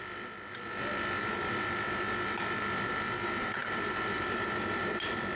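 Flour being stirred in a glass bowl, with a few light clinks against the glass over a steady mechanical hum.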